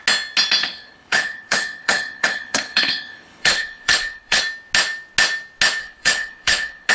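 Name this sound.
hammer on anvil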